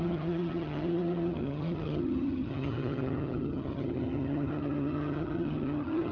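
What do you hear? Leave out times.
Dirt bike engine being ridden on a trail, revving up and dropping back again and again as the throttle is opened and closed.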